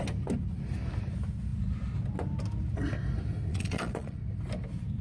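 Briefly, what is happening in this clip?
Hand ratchets on two E12 Torx sockets turning the crankshaft bolts, with scattered metallic clicks and clanks of the tools over a steady low hum. The crank is being rotated by hand to roll the AC compressor's stretch belt onto the pulley with an installer tool.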